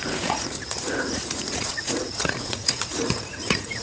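Bark being stripped by hand from a lemon branch to make an air layer: small snaps, clicks and leaf rustle, with three sharper clicks in the last second and a half.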